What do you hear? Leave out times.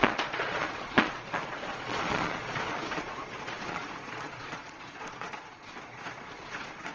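LEGO marble machine running: a steady clatter of balls and plastic parts clicking through the brick tracks and lifts.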